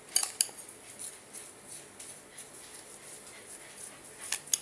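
Metal spoon stirring crushed peanuts and sugar in a ceramic bowl, scraping with a few sharp clinks against the bowl: two about half a second in and two more near the end.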